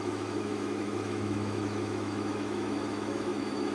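Countertop blender running steadily, grinding a dry roasted spice mix into powder: a loud, even motor hum with a grinding rush over it.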